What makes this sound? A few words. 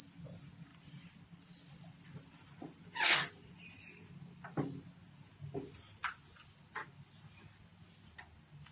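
insects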